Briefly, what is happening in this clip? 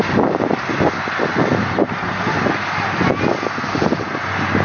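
Heavy diesel earthmoving machinery running steadily.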